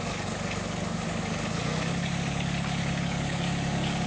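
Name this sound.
tractor engine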